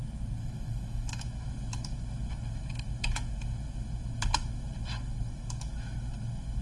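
About six scattered single clicks from a computer's keys or mouse while a program is started, heard over a low steady hum.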